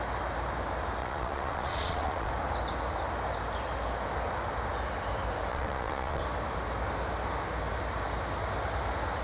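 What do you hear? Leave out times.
Class 66 diesel freight locomotive approaching from a distance.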